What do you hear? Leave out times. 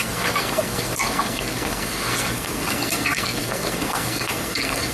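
Close-up chewing and biting of fried seafood: soft mouth sounds with scattered crisp crunches.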